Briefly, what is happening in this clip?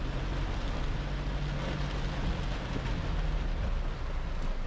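Cab interior of a 2010 Toyota Hilux pickup driving in heavy rain: a steady low engine and road drone, with the hiss of tyres on the wet road and rain on the body.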